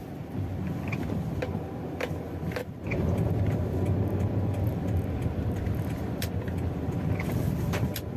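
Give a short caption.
Inside a car's cabin while driving slowly: a steady low engine and road rumble, with scattered sharp clicks.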